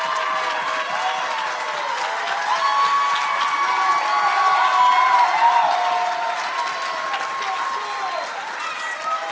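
Church congregation applauding and cheering, with many voices calling out and whooping over the clapping, easing off near the end.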